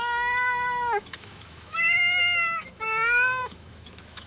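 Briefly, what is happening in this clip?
Domestic cat meowing loudly in a soft carrier bag in a car, about eight long, drawn-out meows with pauses between them. It is the distress crying of a cat that hates car rides.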